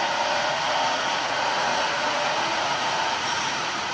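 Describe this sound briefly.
Bajaj Pulsar NS 200 single-cylinder engine accelerating away from a standstill, its pitch climbing and dropping back at each upshift, under a rush of wind noise.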